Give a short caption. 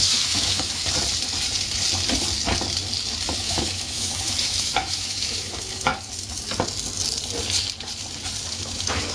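Minced garlic sizzling in hot oil in a frying pan, stirred with a spatula that scrapes and knocks against the pan.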